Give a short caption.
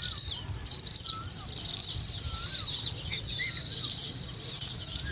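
Birds chirping.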